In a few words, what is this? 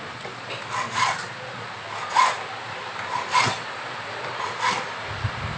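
hacksaw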